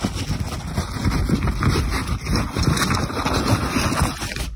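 Soft, irregular rustling and handling of a fabric backpack with mesh pockets as items are packed into it.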